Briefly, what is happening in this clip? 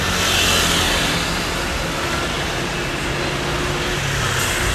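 Street traffic.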